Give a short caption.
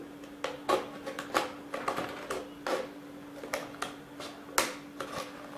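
Thin plastic drink bottle being cut open with a pen knife: irregular crackles and clicks of the plastic as the blade works through it, over a steady low hum.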